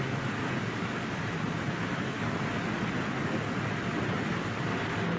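A pause in Quran recitation filled by a steady hiss of room and recording noise, with no recited voice until a faint rise in sound near the end.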